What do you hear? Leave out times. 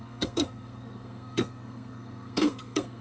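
Hard disk drive inside a Dell Dimension 4700 desktop seeking.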